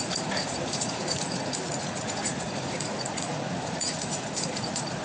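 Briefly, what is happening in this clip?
Small dogs play-wrestling: collars and tags jingling and paws scuffling on concrete in quick, irregular clicks.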